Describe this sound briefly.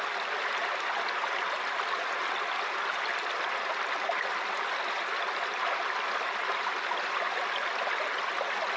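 Running water rushing steadily, as from a waterfall or fast stream, with no change in level.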